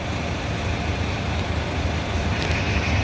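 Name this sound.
bird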